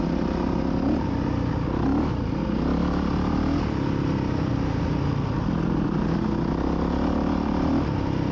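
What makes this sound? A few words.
motorcycle engine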